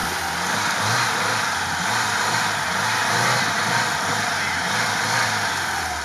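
Lada Niva engine revving hard under load as the stuck car tries to pull out of snowy sand. The revs jump up at once, hold with a rising and falling pulse, dip briefly near the end and climb again.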